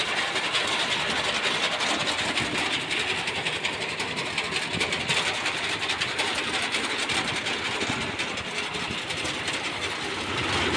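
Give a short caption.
Swaraj 735 FE tractor's diesel engine running and driving a front-mounted BCS reaper binder, whose cutting and binding mechanism clatters steadily during a test run.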